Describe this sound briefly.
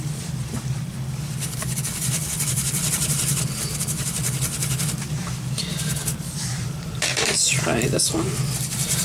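Soft rubbing of a makeup brush worked against a paper tissue, over a steady low hum.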